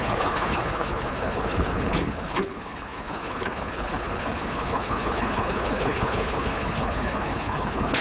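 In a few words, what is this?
diesel engine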